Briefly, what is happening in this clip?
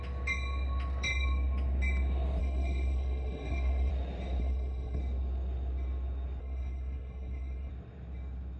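Diesel-hauled Long Island Rail Road train pulling into a station.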